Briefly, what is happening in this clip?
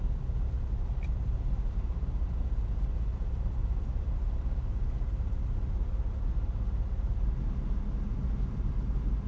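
A Tecnam P92's Rotax 912 flat-four engine and propeller run at low taxi power, heard from a microphone under a headset earcup as a steady low drone.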